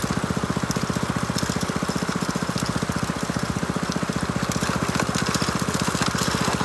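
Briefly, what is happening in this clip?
Small gasoline engine of a high banker's water pump running steadily.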